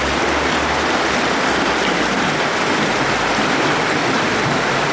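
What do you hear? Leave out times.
Fast, shallow river current rushing and burbling over stones and riffles: a steady, even rush of water.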